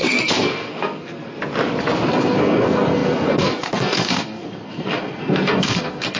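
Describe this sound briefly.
Fireworks going off.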